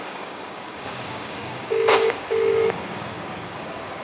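Mobile phone call's ringback tone: one double ring, two short low steady beeps about two seconds in, with a click during the first beep. It means the called phone is ringing and has not yet been answered.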